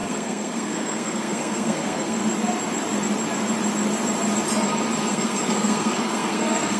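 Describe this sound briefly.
Vertical turret lathe running steadily as its cutting tool turns a large forged steel ring: a continuous machine noise with a steady high whine.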